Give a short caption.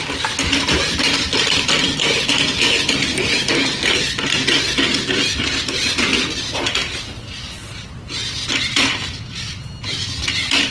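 Motorised plastic toy robot moving across a wooden floor.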